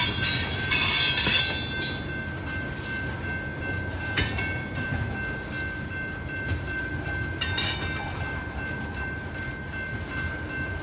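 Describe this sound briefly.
Loaded freight train of coal hopper cars rolling slowly past, with a low rumble and a steady high squeal from the wheels on the rails.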